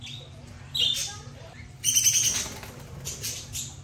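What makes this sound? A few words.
parrot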